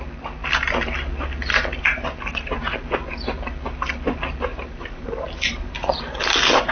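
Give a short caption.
Close-up chewing and crunching of a mouthful of yam sai tan, a spicy pork offal salad, eaten with raw onion and fresh lettuce and herbs.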